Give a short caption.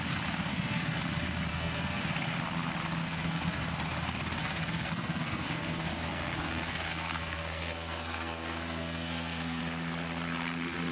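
Heavy engines running steadily, a continuous low drone with a broad rushing noise over it that holds an even level.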